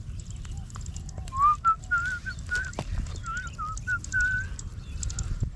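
A person whistling a short wavering tune, about a dozen notes starting one and a half seconds in, over the rustle and snap of plant stems being picked by hand.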